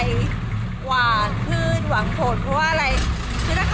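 A woman talking over the steady low drone of a longtail boat's engine.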